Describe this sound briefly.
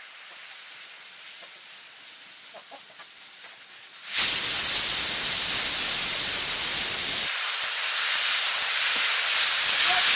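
Food sizzling in a hot pan.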